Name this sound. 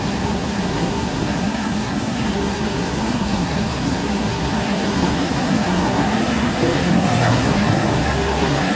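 excavator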